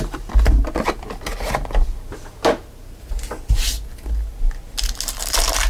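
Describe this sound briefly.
Plastic wrapping torn off a sealed box of trading cards and foil card packs crinkled and ripped open, in repeated bursts of tearing and crinkling. Sharp clicks and knocks of the cardboard box and the cards being handled run between them.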